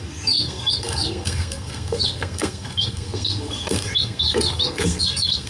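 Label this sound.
chick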